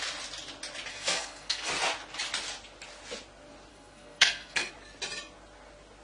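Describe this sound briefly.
Spatula scraping and clinking in a baking tray, lifting portions of baked onion-leek tart loose: a run of repeated scrapes.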